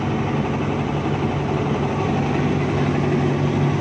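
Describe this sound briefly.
Mobile rice mill running steadily under load: an AMEC 1115 24 hp single-cylinder diesel engine driving a Yanmar HW60 huller and a Daichi N70 polisher while rice passes through.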